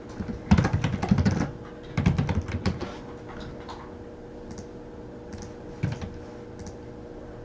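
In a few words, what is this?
keyboard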